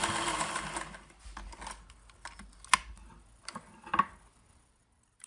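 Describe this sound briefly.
Singer 401A sewing machine running at speed, stitching a tight zigzag through four layers of fabric.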